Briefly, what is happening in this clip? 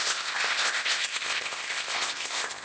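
Small plastic packet crinkling as it is pulled open and handled.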